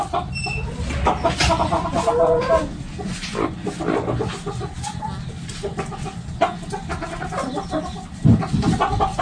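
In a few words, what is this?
chicken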